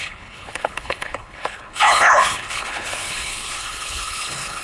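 A small dog gives a short bark about two seconds in.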